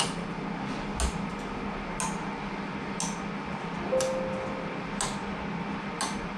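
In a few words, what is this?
ticking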